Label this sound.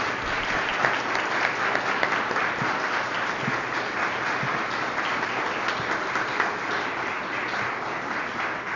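applause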